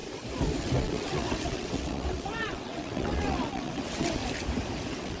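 Water rushing and spraying around a log flume boat just after its splashdown, with wind buffeting the microphone. Riders' voices rise and fall over it for a few seconds.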